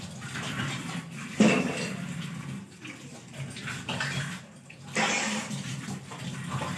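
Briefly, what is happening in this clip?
Tap water running into a kitchen sink while steel utensils are washed.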